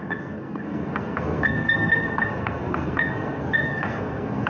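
Chalk writing on a blackboard: scratchy strokes with many short taps as the chalk strikes the board, and several brief high-pitched squeaks.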